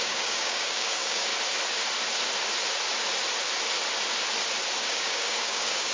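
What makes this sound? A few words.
water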